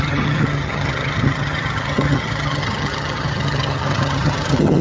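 Fishing boat's engine running steadily at low revs, with a louder burst of noise near the end.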